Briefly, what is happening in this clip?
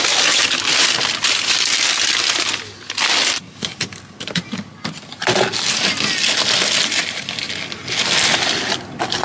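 A clear plastic bag rustles and crinkles in several bouts as a fabric bundle is pulled out of a plastic folding storage crate. Sharp clicks and knocks of hard plastic come in between.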